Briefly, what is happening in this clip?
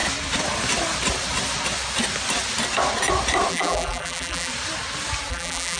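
Chopped beef innards sizzling in oil in a wok over a wood fire, with a metal spatula scraping and clicking against the pan as they are stir-fried.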